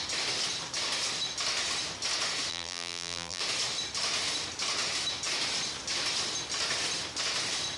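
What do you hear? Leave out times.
A 4×4 pick-and-pick shuttle power loom weaving at a steady speed.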